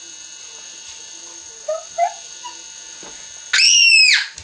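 A short, loud, high-pitched squeal that rises and then falls, lasting under a second near the end, after two brief faint squeaks about two seconds in.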